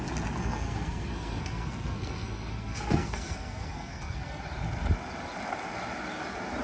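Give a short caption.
A low steady hum, likely a vehicle engine running.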